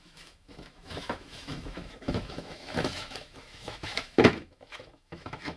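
Cardboard shoeboxes rustling and scraping as they are pulled out of a cardboard carton and opened by hand, with uneven knocks of cardboard on cardboard and one sharp knock about four and a half seconds in.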